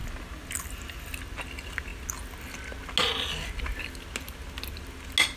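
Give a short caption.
A person chewing crunchy cinnamon cereal squares soaked in milk.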